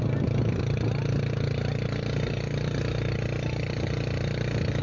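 Small motorcycle engine of a passenger tricycle running steadily under load, a low hum with a fast pulsing beat, heard from among the riders in the sidecar.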